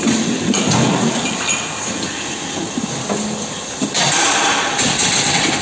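Clanks and knocks from a steel cattle restraining crate as a cow is let out and moves through it, with a loud rushing noise about four seconds in that lasts a little over a second.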